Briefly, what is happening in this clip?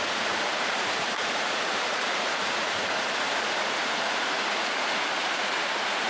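Fast-flowing river water rushing in a steady, even hiss.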